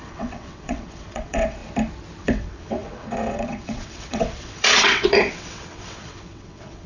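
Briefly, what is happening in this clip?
Fly-tying handling sounds: soft ticks and taps as a whip-finish tool is worked around the head of a fly held in a vise.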